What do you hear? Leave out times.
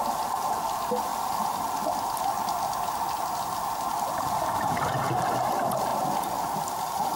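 A scuba diver's regulator heard underwater.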